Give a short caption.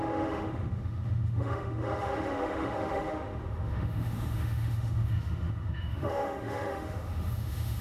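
Freight diesel locomotive air horns blowing long and short blasts over the low rumble of the locomotives' engines.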